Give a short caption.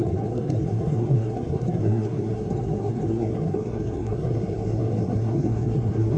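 Outboard motor idling with a steady low hum.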